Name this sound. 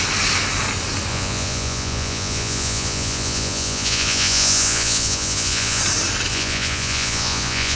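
excavator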